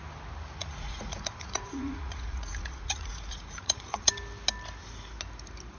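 A metal spoon stirring slime in a glass mixing bowl, clinking against the glass in a scatter of light ticks, with a couple of sharper clinks about four to five seconds in.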